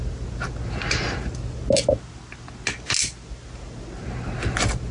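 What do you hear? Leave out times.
Small metal lock parts from a disassembled Mottura Viper cylinder clicking and clinking as they are handled and set into a plastic pin tray. The clicks are short, sharp and irregular, a dozen or so.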